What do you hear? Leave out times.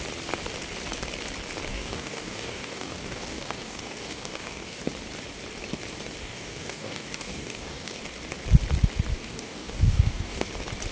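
Steady rain falling, an even hiss.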